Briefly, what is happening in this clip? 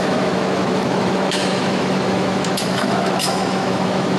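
Hand tools and metal parts clinking and tapping now and then over a steady machine hum.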